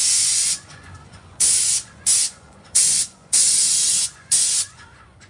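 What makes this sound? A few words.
paint sprayer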